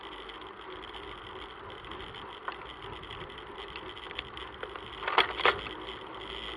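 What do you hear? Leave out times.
Bicycle riding on an asphalt road, heard from a bike-mounted action camera.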